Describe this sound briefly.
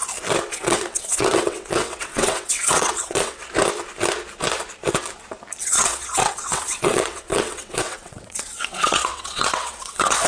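A person chewing hard, clear ice.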